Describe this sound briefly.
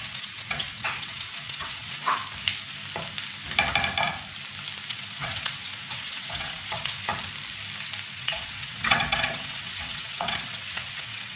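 Garlic and sliced red onion frying in oil in a frying pan, a steady high sizzle, with a wooden spatula scraping and knocking against the pan at irregular moments as they are stirred.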